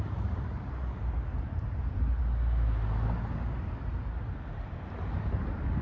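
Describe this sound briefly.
Road traffic: cars driving past one after another, their engines and tyres rising and fading as each goes by.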